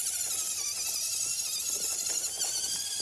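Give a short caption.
Redcat Everest-10 RC rock crawler's electric motor and gears whining, the pitch rising and falling as the throttle is worked, with short knocks and scrabbling as the tyres climb over rocks and mulch.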